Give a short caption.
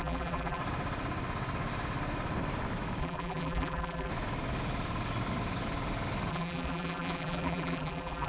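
Motorcycle engine running steadily while riding on the road.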